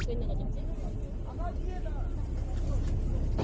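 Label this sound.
wind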